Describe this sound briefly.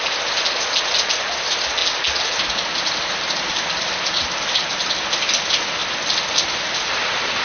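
Steady rain falling.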